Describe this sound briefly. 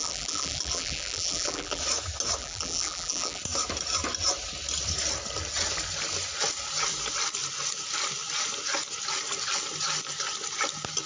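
Red masala paste frying in a metal kadai, sizzling while a spatula scrapes and knocks against the pan in quick irregular strokes; the masala is nearly done.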